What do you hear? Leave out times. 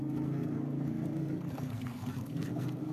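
Muddy water sloshing and splashing in a plastic tub as a toy car is swished through it to wash it, with a steady low hum underneath.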